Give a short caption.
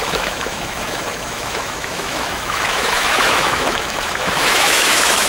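Elephants wading through shallow water.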